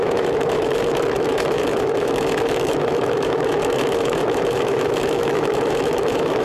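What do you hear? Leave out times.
Steady wind rushing over a bicycle-mounted camera's microphone as the bike rides at racing speed, with a constant hum underneath.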